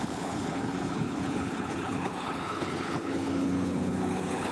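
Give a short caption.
Class 153 and Class 150 Sprinter diesel multiple units pulling away under power, their underfloor diesel engines running and growing steadily louder as the train accelerates past.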